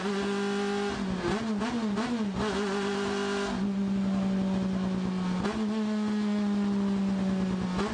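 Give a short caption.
A Turismo Nacional Clase 3 touring car's engine heard from inside the cockpit.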